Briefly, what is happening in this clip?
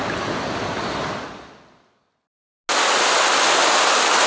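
Mountain stream rushing over rocks, a loud steady rush of rapids.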